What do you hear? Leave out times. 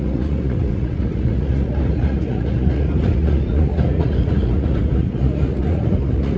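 New York City subway train heard from inside the car, running along the rails as it pulls out of an elevated station.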